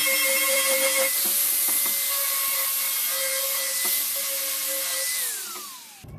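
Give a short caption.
Angle grinder with a sanding disc running.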